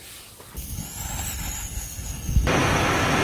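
Gas camping burner hissing under a cast-iron pan; about two and a half seconds in, oil poured into the hot pan starts sizzling, suddenly much louder, and keeps crackling steadily.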